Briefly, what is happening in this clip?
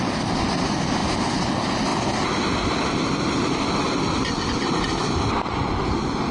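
Gas camp stove burner lit for coffee: a short burst of gas hiss and some handling clicks.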